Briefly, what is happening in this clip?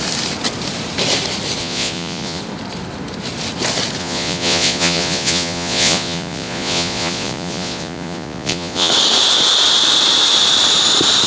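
Dry leaf litter and nylon gear rustling and crackling as camping kit is handled.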